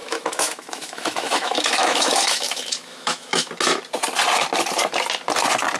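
Hard plastic toy parts being handled and pulled apart: irregular sharp clicks and clacks, with a stretch of rustling and crinkling about one and a half seconds in.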